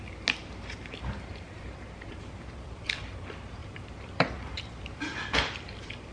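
Close eating sounds: biting into and chewing a sauced chicken wing, with wet mouth noises and about four sharp clicks spread through.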